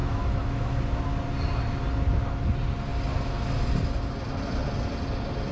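Steady low rumble of the electric hybrid car ferry MF Matre under way, with a constant hum running through it.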